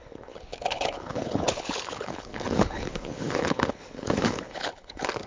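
Slushy snow crunching and scraping under gloved hands and the plastic base of an ice-fishing tip-up as it is set down over the hole. The crackling starts about half a second in and goes on in irregular bursts of scrapes.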